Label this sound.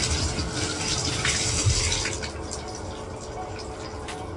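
bathtub faucet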